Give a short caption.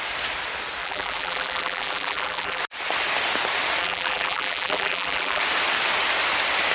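Steady rain falling on leaves and grass, with scattered drops, in several stretches joined by abrupt cuts.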